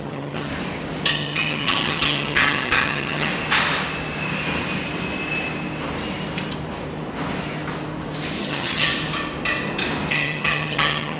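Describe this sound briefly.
Irregular clicks, knocks and clatter from an insulated glass unit with built-in blinds as it is handled and its blind mechanism worked.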